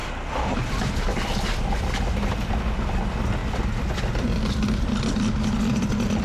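Front-load garbage truck's engine running hard under load, likely straining to drag a dumpster out through unplowed snow. It gets louder about half a second in, and a steady drone builds near the end.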